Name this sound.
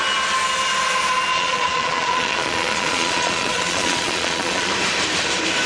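freight train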